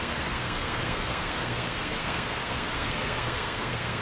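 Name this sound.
rain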